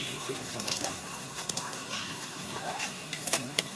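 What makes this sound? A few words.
baby monkey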